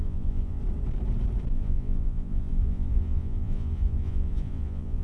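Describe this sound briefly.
Mercedes-Benz W126 on the move, heard from inside the cabin: a steady low rumble of engine and road noise.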